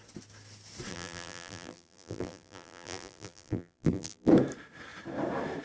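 Footsteps and rustling as someone walks over plastic sheeting and drop cloths laid on the floor, with scattered light knocks and a louder knock a bit past four seconds in.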